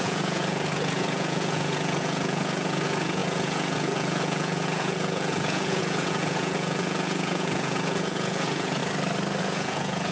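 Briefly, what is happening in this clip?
Honda four-stroke outboard motor running at a steady speed, driving the boat along, with water and wind noise over it.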